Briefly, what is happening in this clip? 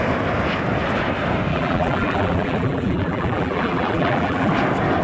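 A formation of Aermacchi MB-339 jet trainers flying overhead, their Rolls-Royce Viper turbojets giving a loud, steady jet noise.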